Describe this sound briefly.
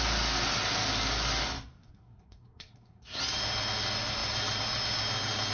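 Kobalt Gen 1 cordless hammer drill in hammer mode, running and hammering as it tries to bore a half-inch hole in brick.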